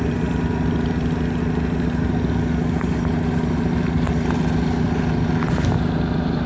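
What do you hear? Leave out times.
Steady, even drone of a ferry's engines, with a few faint knocks along the way.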